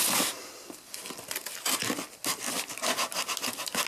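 Brown packing tape being torn open on a cardboard box, with the cardboard flaps scraping and rustling under the hands. A short tearing burst in the first half second, then scattered scrapes and a few sharp taps.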